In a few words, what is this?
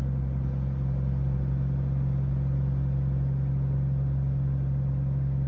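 truck engine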